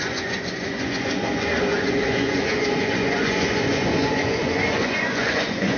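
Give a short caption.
Twin ALCo diesel locomotives and their passenger coaches passing at speed on the adjacent track.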